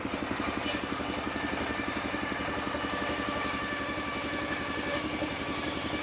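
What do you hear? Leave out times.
Stationary engine running steadily, driving a table-mounted circular saw that rips waru-wood planks.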